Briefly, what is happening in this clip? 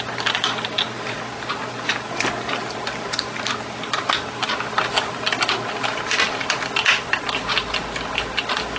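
Small screwdriver turning out tiny screws from a plastic toy car's underside, with irregular light clicks and ticks of the bit and the plastic shell being handled.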